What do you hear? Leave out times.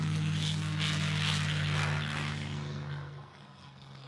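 P-51 Mustang's Packard Merlin V-12 and propeller at full takeoff power, building to a loud rasping peak as the aircraft passes close on its takeoff run.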